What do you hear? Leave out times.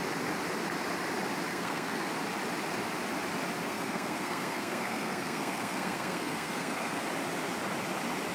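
Steady rush of a white-water stream cascading over rocks.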